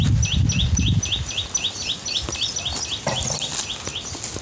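A small bird chirping a fast, even series of short high notes, about three or four a second, which stops about three and a half seconds in. A low rumble sits under the first second.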